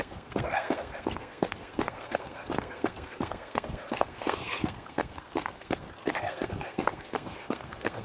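Footfalls of a person running, a steady rhythm of about three strides a second.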